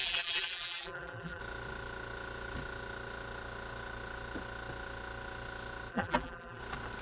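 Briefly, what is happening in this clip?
Compressed-air blow gun on an air hose blasting into a carburetor in three loud bursts of hiss, blowing dirt out of its passages.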